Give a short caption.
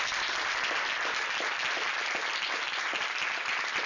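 Audience applauding.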